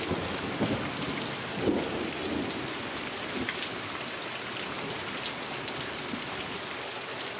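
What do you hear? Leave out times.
Heavy rain falling steadily on a muddy garden plot and leaves during a thunderstorm.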